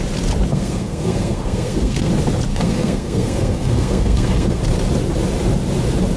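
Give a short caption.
Automatic car wash heard from inside the car: water spray and wash brushes drumming and slapping on the windshield and body over a low rumble.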